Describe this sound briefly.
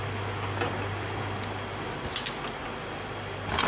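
Low steady hum.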